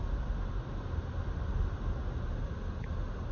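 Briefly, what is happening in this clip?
Steady low rumble of a car driving on a slushy, snow-covered road, heard from inside the cabin.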